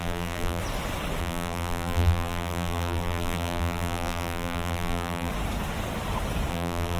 Kuldīga, evening ambience
Little water channel at the church.